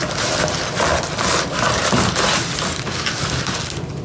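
Brown paper bag and corrugated cardboard packing rustling and crinkling as a potted plant is lifted out, with a few louder crinkles in the middle.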